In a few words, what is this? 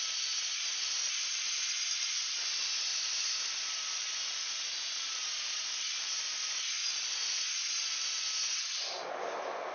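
belt grinder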